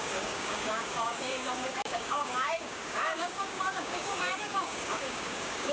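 Steady rush of a stream or waterfall, with people's voices talking over it from about a second in.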